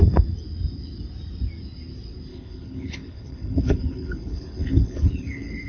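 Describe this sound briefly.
Steady high-pitched chirring of insects such as crickets, over low rumbling and rustling, with a few sharp clicks and knocks.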